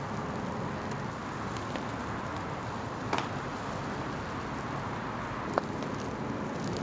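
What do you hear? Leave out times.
Steady rushing background noise of a restaurant grill kitchen.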